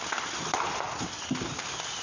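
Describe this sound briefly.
Horse and person moving about in a dirt pen, with hoof and foot sounds on the ground.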